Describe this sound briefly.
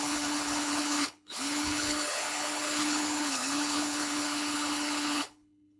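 Parkside Team X cordless drill running unloaded on a Makita LTX battery through an adapter.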